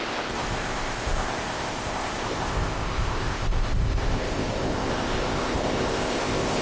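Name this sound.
waterfall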